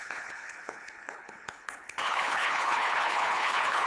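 Applause: a few scattered claps at first, then about two seconds in it thickens into dense crowd applause that holds steady.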